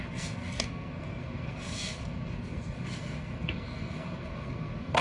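Soft rustling and scraping of small cardboard packaging as a nail-file box is handled and opened, with a light click partway through, over a steady low background hum. A brief, sharper sound comes near the end.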